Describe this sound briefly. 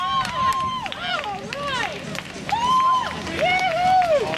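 Spectators shouting and cheering without clear words, with scattered hand claps.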